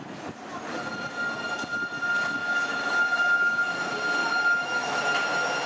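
Alstom Citadis 302 tram pulling into a station and passing close by as it slows, a steady high whine over the rumble of its wheels on the rails, growing louder as the cars draw alongside.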